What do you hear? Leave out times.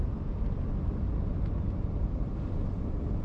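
Steady low rumble of a car's engine and tyres on a wet, partly flooded road, heard from inside the cabin.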